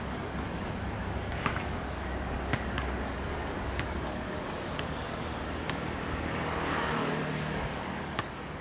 Small basketball court, Traffic Sound
Sony Hi-MD MZ-RH1 +Sony ECM-MS907
New Taipei City, Taiwan